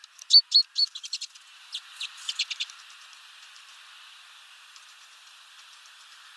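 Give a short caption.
Small finches calling.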